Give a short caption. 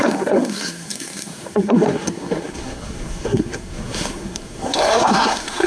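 A hooked perch splashing at the surface beside a kayak as it is landed in a net.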